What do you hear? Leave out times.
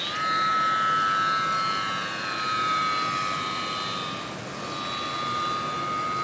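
Small RC foam airplane's motor and propeller whining.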